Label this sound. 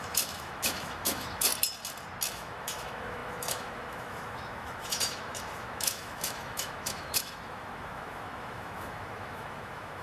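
broom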